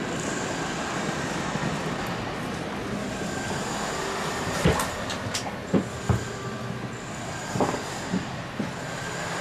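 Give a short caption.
Train noise in a railway station.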